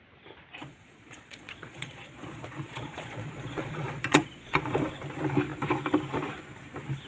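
Homemade steel bench vise being handled: irregular metallic clicks and rattles from the sliding handle bar and screw, with one sharp clack a little under four and a half seconds in.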